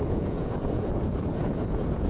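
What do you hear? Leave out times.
Heavy wind rush buffeting the microphone at the open door of a Mumbai suburban electric local train running at speed, over the steady rumble of its wheels on the track.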